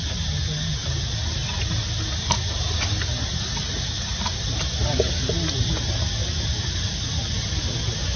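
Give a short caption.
Steady high-pitched insect drone over a constant hiss.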